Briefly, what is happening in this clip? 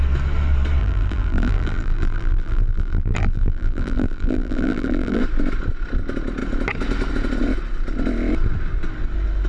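Two-stroke dirt bike riding a trail, heard from a camera mounted on the bike.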